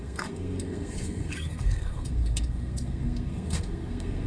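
Road and engine noise inside a moving Hyundai i20's cabin: a steady low rumble that grows a little louder, with a few light clicks.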